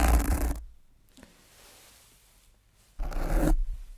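Two loud bursts of scratching and rubbing right on the microphone, the first at the very start and the second about three seconds in: a quick check that the mic is recording.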